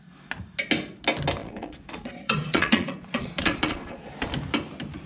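Ratchet, extension and socket clinking and clanking against metal as they are worked in among the long-tube header pipes to reach a header bolt: irregular sharp metallic clicks, several a second.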